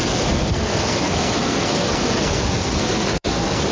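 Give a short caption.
Steady rushing of a 12-metre, two-tier mountain waterfall: falling water crashing onto rock.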